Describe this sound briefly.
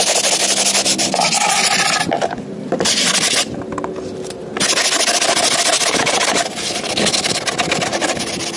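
Hand sanding of a fiberglass fairing with a folded strip of sandpaper.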